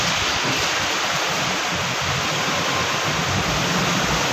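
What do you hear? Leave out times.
Steady rushing and sloshing of floodwater as an ambulance van drives through a flooded underpass, pushing a wake.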